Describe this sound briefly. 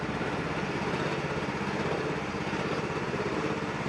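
A small engine running steadily.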